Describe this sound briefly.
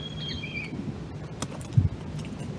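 Pigeons foraging in dry leaf litter, with light scattered pecks and rustles.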